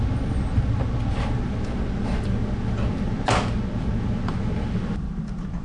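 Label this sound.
plastic trim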